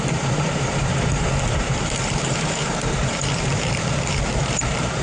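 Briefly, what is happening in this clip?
Small reel on a miniature pen fishing rod being cranked.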